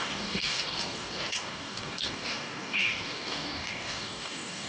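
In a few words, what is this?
cricket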